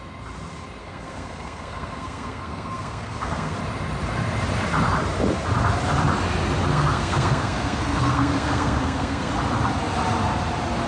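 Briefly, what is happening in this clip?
Tokyo Monorail train, a rubber-tyred monorail running on a concrete beam, approaching and running close past.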